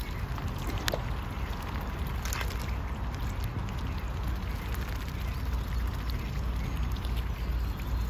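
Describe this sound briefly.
Pekin and Khaki Campbell ducks dabbling in a shallow mud puddle, their bills sifting and slurping through water and mud.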